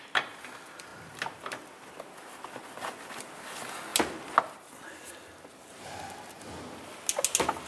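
Torque wrench and socket on a lower control arm mounting bolt being tightened to 92 foot-pounds: scattered single clicks and knocks of metal tools, with a quick run of several clicks near the end.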